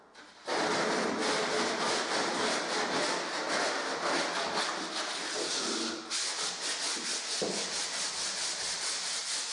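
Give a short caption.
Hand sanding a bare plaster wall, stripped of its wallpaper, with a folded sheet of sandpaper.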